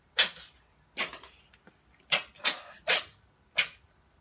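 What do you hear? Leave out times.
Persian cat sneezing repeatedly, about eight quick, sharp sneezes in a row.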